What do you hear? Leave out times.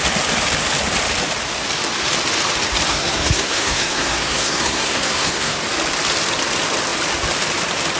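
A 14 m straight-drop waterfall pouring steadily, a constant rush of falling water with no breaks.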